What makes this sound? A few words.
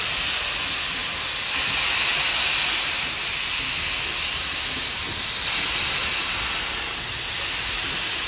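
steam locomotive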